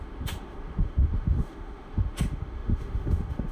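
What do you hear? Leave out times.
Close-up eating sounds: salad being chewed, with a fork now and then clicking sharply against a glass salad bowl.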